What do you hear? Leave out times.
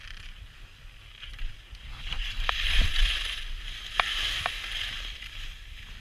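Wind buffeting an action camera's microphone.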